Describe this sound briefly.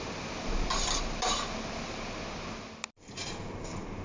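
Serving spoon and fork clinking and scraping against a stainless-steel pan as farfalle in cream sauce are lifted onto plates.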